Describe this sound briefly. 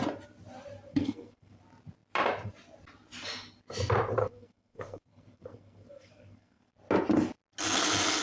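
Plastic steamer basket and lid handled on an electric food steamer, with green beans dropped into the basket: a series of short plastic knocks and clatters.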